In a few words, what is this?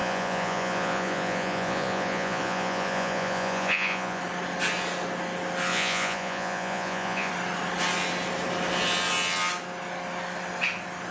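butane torch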